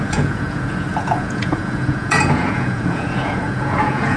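Metal spoon stirring milk and vermicelli in an aluminium saucepan, the liquid swishing, with small scrapes and one sharp clink of the spoon against the pan a little past halfway.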